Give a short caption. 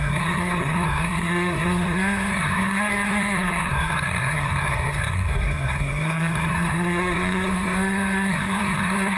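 Remote-control car's motor running, heard from a camera mounted on the car. Its pitch climbs and falls again and again as the throttle is worked, with several quick blips in between.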